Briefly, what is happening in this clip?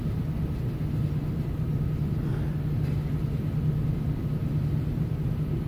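A steady low rumble of room background noise with a faint hum, unchanging throughout.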